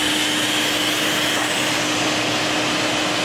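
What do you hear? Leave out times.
Shop vac running steadily, blowing forced air into a wood-burning forge fire: an even rushing of air over a constant motor tone.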